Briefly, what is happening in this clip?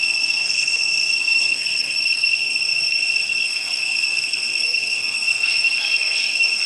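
Steady, unbroken, high-pitched drone of insects, a shrill chorus holding two even pitches.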